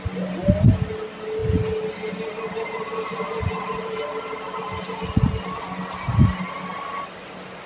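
Dull low knocks, four of them with the loudest about a second in, as a cake is cut with a knife in its cardboard box on a table and a slice is lifted out. A faint steady tone hums underneath.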